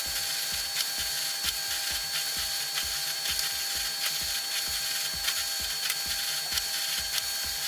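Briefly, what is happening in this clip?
Bench drill press running steadily, with a steady whine and a rapid, even clicking rattle, while holes are drilled one after another in a thin metal sheet.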